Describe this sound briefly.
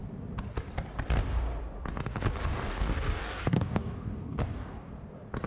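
Aerial fireworks display: shells launching and bursting overhead in separate volleys of sharp bangs.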